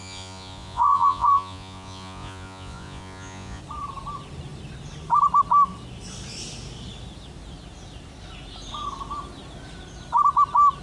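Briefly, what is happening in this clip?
Zebra dove (perkutut) calling.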